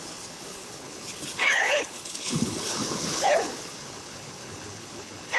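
A dog whining in two short bouts of high, wavering cries, one about one and a half seconds in and one near the end, over the steady rush of the stream.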